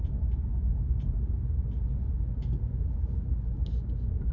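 Steady low background hum with a few faint scattered clicks.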